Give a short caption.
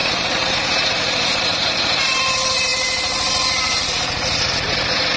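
Engine-driven homemade circular sawbench running steadily while its blade rips a long mahogany board lengthwise.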